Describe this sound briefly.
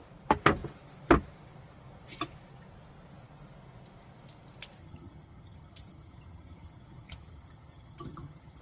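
Cooking preparation.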